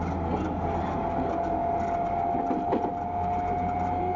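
Running sound heard inside an E217-series electric train's motor car with renewed traction equipment. A steady traction-motor whine rises slowly in pitch as the train gathers speed, over the rumble of wheels on track.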